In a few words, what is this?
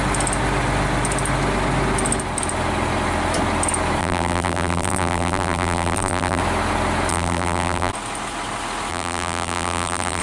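truck engine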